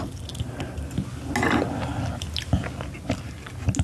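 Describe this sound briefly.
Close-up mouth sounds of chewing steamed scallop dipped in whipped cream: a dense run of wet clicks and smacks. It goes quieter for a stretch.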